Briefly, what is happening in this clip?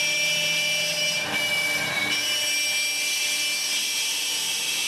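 CNC router spindle running with a steady high whine as its bit cuts through 1/2" plywood, with a lower hum that comes and goes and two brief swells of cutting noise.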